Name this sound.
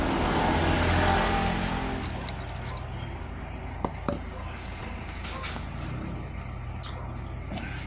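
pouring liquid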